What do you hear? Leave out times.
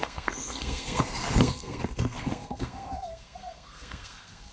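Birds calling.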